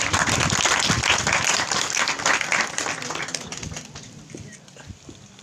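Audience applauding, loud for about three seconds and then dying away by about four seconds in.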